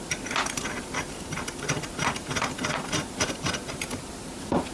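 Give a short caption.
Aluminium bar and steel rods handled on a table: scattered light clicks and taps.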